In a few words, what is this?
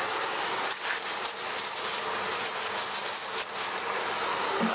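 frying food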